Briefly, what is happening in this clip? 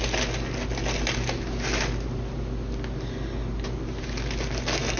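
Crinkling of a torn-open Hershey chocolate bar wrapper in the hands, in short scattered rustles, as pieces of chocolate are broken off and sprinkled onto a cake.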